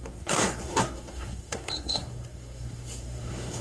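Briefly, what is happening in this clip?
A small electric fan switched on.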